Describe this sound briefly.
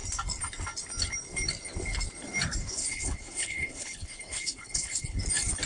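Hooves of a team of two horses on a snow-packed road, a constant quick clatter of hoofbeats with a dense rattle of clicks and knocks from the moving rig.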